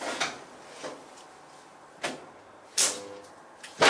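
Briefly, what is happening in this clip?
Resistance spot welder working along steel body panel seams.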